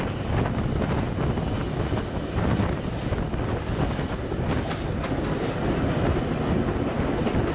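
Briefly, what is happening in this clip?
Loud, steady rumble of a moving passenger train heard from an open coach window, with wheels clattering over rail joints in frequent knocks as electric-hauled trains pass on the next track.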